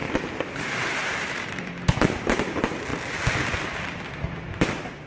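Fireworks display: sharp bangs of bursting shells, several in quick clusters every second or two, with a steady crackling hiss between them.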